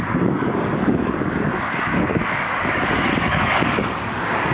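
Strong gusty inflow wind buffeting the microphone: an irregular low rumbling under a steady rush that swells about two and a half seconds in.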